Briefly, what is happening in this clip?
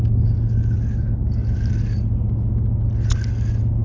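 A boat motor runs with a steady low hum, which is the loudest sound. Over it come sharp clicks and short stretches of whirring from a fishing reel as the line is cast and cranked in.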